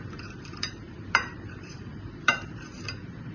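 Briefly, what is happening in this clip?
A knife cutting set jelly in a glass bowl, the blade clicking and tapping lightly and irregularly against the glass.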